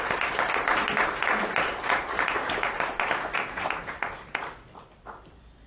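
Audience applauding: a dense patter of hand claps that thins out and stops about four and a half seconds in.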